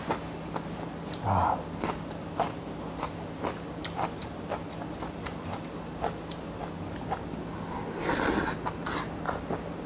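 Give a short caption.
A man eating jjamppong noodle soup.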